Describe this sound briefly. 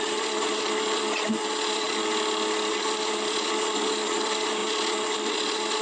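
Wood lathe motor starting up and running at a steady whine, with a few light knocks.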